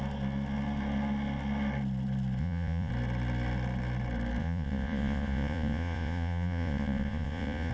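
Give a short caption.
Scooter engine running under steady throttle, heard close from its own front-mounted camera, with heavy wind rumble on the microphone.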